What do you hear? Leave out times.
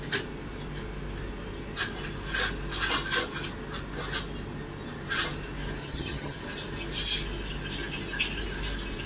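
Scattered light clinks and clicks of small hard objects, a dozen or so at irregular intervals, over a faint steady low hum.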